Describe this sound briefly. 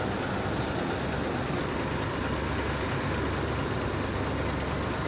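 Intercity coach's diesel engine idling with a steady low hum.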